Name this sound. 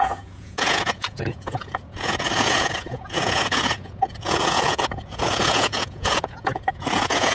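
hand saw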